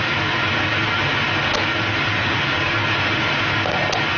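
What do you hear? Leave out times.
Steady, fairly loud hiss of static noise with a faint low hum, broken by a few sharp clicks.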